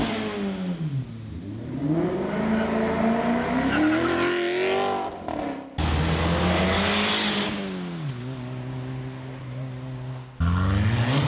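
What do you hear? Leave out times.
Several car engines revving and accelerating hard in turn, in short clips cut together: engine notes climb and fall through the gears, and each clip cuts off abruptly.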